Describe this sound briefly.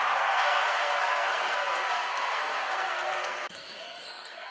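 Game sound from a basketball game in a gym: a ball bouncing on the hardwood among voices of players and spectators.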